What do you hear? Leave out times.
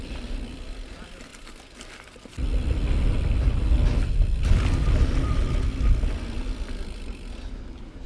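2018 Norco Range full-suspension mountain bike descending dirt singletrack: tyres rolling and crunching over the trail with the bike rattling over bumps.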